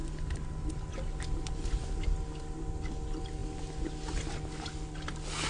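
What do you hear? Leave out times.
A boat motor hums steadily under a low rumble of wind on the microphone, with small scattered metallic clicks as treble hooks are clipped onto a large soft swimbait.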